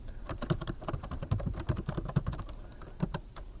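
Typing on a computer keyboard: a quick, uneven run of key clicks that starts about half a second in and stops shortly before the end.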